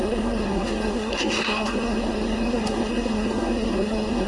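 Steady low room hum with a few faint clicks about one and a half seconds in, from handling a small amber glass candle jar and its lid.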